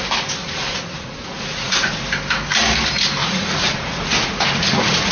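Scattered clicks and knocks, the loudest about three seconds in, over a faint steady low hum.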